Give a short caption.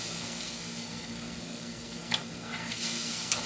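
Gas grill with its burners lit and mushrooms sizzling on the grates.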